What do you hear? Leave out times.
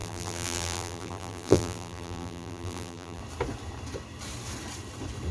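Pot of soy-sauce braise bubbling at a steady boil while green onions are pushed in and stirred with a wooden spoon.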